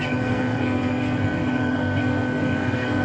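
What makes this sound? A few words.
nail gun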